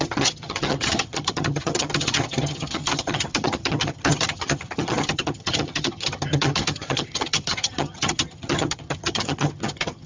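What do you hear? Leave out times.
Hailstones pelting a car's roof and windshield: a dense, irregular clatter of countless hard impacts with no letup.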